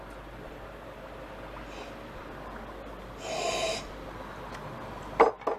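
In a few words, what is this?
tin can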